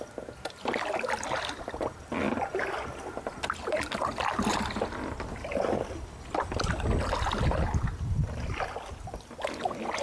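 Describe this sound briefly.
Water splashing, dripping and sloshing from a kayak paddle in uneven strokes.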